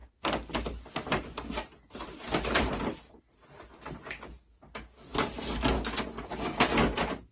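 Rustling and handling noise as bags and clothing are rummaged through, in two spells: one in the first three seconds and another starting about five seconds in.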